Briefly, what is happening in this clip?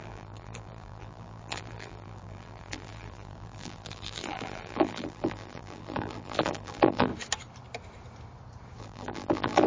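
Hand tools clicking, knocking and scraping against the rubber upper radiator hose and its spring clamp as the old hose is worked off.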